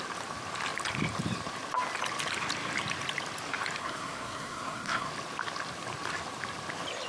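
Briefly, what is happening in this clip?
Tamarind water pouring and trickling into a clay pot of fish curry, with scattered small splashes and clicks.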